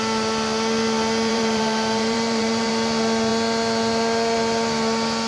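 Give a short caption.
Stihl MS 250 two-stroke chainsaw engine running loud and steady just after being started.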